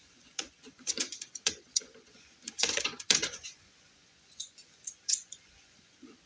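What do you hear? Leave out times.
Irregular light clicks and taps of a screwdriver and a small plastic part being worked by hand against a wooden frame.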